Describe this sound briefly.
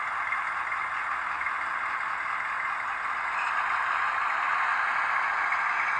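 Sound decoder in an N-scale Minitrix V 140 model locomotive playing a diesel engine running sound through its tiny loudspeaker while the model drives. The sound is thin.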